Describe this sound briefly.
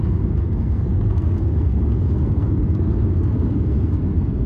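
Inside the cabin of a Boeing 737-800: the steady rumble of its CFM56-7B engines and the airflow during the landing.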